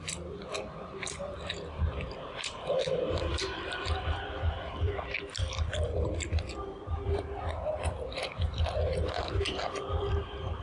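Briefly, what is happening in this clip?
Close-miked chewing of grilled fish and rice eaten by hand, with many sharp wet mouth clicks over irregular low chewing thumps.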